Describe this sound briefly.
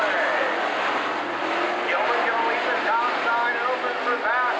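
Pack of dirt-track modified race cars running laps together, their engines rising and falling in pitch as they go through the turns and down the straights. The engine sound goes on without a break.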